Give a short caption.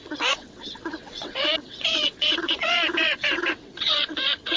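Recorded wild duck calls, teal among them, used as a hunting lure.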